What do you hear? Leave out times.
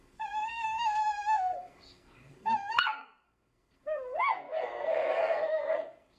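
A small tan-and-white terrier-type dog whining and yowling to beg for a toy. It gives a string of about six high, wavering cries with short gaps between them. Several slide upward in pitch, and the later ones are louder and rougher.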